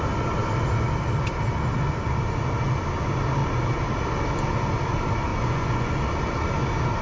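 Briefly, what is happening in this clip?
Pilatus PC-24's twin Williams FJ44 turbofan engines running at taxi power, heard from inside the cockpit: a steady rumble under several steady tones.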